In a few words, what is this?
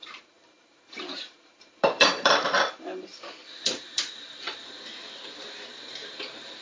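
gas stove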